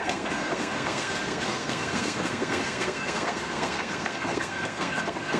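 Freight train cars rolling past at close range: a steady clatter of steel wheels on the rails, with quick clicks as the wheels cross the rail joints and a thin high tone running underneath.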